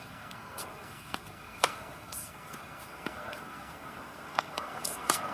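Tennis racket striking the ball during backhand practice on a hard court, heard as sharp pops, the loudest about two seconds in and two more near the end, mixed with the ball bouncing. A faint steady high whine sits underneath.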